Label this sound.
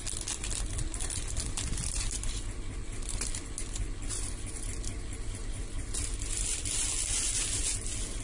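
plastic bag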